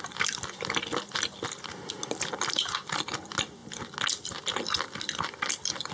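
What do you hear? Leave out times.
Close-miked chewing of raw croaker sashimi: a dense, continuous run of small wet clicks from the mouth.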